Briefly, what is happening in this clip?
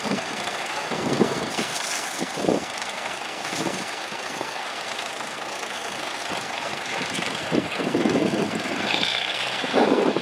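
Large inline truck engine of a long-tail boat running.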